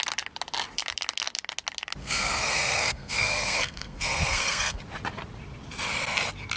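Aerosol spray-paint can being shaken, its mixing ball rattling quickly for about two seconds. It is then sprayed in four short hissing bursts, repainting a small plastic part.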